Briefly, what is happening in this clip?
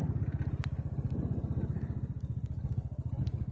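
Royal Enfield Bullet 500's single-cylinder four-stroke engine running steadily under way, a fast, even train of exhaust pulses, with occasional sharp clicks and rattles from riding over a rough gravel road.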